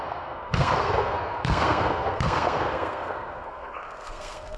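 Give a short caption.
Rabbit hounds baying on a track.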